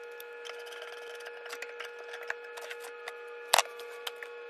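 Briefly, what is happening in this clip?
Plastic sink drain fittings tapping, clicking and knocking as they are handled and pushed together.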